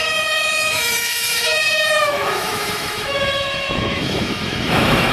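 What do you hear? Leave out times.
German fire engine two-tone siren (Martinshorn), its two notes alternating steadily.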